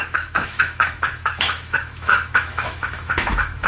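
Breathy, wheezing laughter: a run of short panting exhalations, several a second, trailing off after a loud laugh.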